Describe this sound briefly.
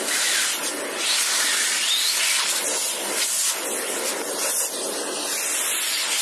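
Philips PowerPro Compact bagless canister vacuum cleaner running, its nozzle drawn over sofa upholstery.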